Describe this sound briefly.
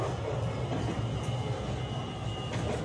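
Running sound aboard a JR West 227 series 'Red Wing' electric multiple unit with Toshiba IGBT VVVF inverter drive (motor car KuMoHa 227-65): a steady low hum and rumble of motors and wheels, with a few sharp clicks from the rails at irregular intervals.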